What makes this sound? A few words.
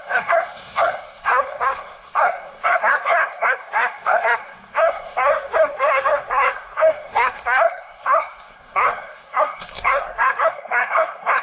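dog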